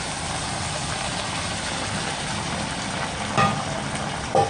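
Meat frying in pork lard in a wide aluminium pot under a heap of freshly added cooked beans, a steady sizzle. Two sharp knocks with a short ring cut through it, about three and a half and four and a half seconds in.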